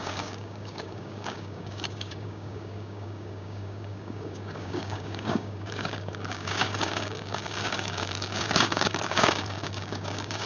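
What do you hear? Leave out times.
Clear plastic packaging bag crinkling and rustling as a plush doll is handled and unwrapped.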